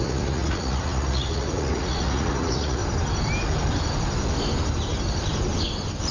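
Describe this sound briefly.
Birds chirping in short repeated calls over a loud, steady low rumble.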